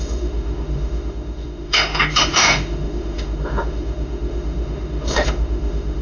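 Kitchen utensils clinking against dishes: a quick run of about four clinks about two seconds in, and one more near the end.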